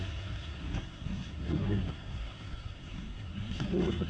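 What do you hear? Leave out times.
Can-Am Outlander ATV engine revving hard as its tyres churn through a deep mud and water hole, the quad bogged and needing a push.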